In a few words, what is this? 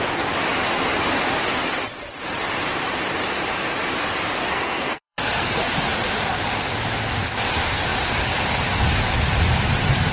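background hiss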